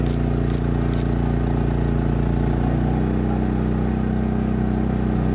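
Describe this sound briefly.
An engine running steadily at a low, even pitch that shifts slightly now and then, with a few light clicks.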